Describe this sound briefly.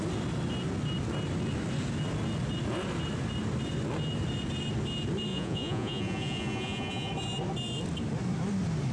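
Many motorcycles riding past one after another, their engines blending into a steady, loud traffic noise.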